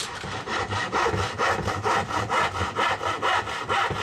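Rapid back-and-forth rasping strokes, about four a second, keeping an even rhythm.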